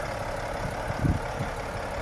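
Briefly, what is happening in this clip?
Volvo FH 420 truck's 13-litre six-cylinder diesel idling steadily, its loudness rising and falling as the microphone moves around the truck, with a few faint clicks.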